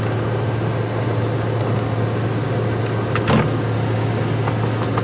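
Plastic steering-column shroud being handled and fitted around the ignition lock cylinder, with one sharp knock about three seconds in and a few faint clicks after it, over a steady low hum.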